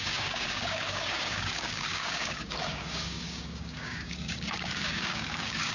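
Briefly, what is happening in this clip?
Hands crumbling soaked chunks of concrete in a tub of muddy water: gritty crumbling, with bits and handfuls of grit falling and splashing into the water, which sloshes as the hands work.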